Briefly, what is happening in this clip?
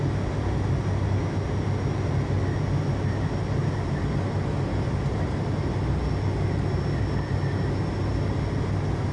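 Steady cockpit noise of an ATR 72-600 on final approach: the low hum of its twin Pratt & Whitney PW127-series turboprop engines and propellers under a constant rush of airflow.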